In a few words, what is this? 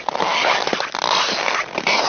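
footsteps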